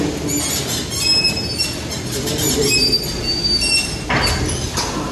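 Metal gym equipment squeaking in short, high squeals about once a second as it is worked through repetitions, with one sharp metallic clank near the end.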